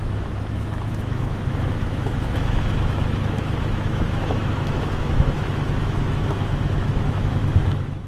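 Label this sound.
truck engine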